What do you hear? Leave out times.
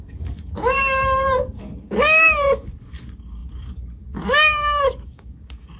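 Domestic cats purring while being stroked: first a soft, steady purr.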